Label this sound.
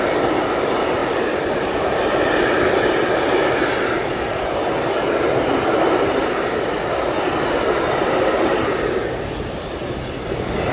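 freight train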